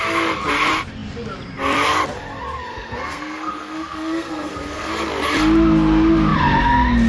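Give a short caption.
BMW E36 coupe drift car sliding with its engine revving high and falling back again and again, tyres skidding on asphalt.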